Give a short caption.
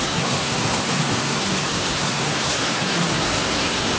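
Heavy rain pouring down on a street and pavement.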